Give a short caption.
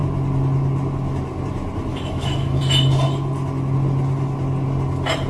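Brandt washing machine running mid-cycle.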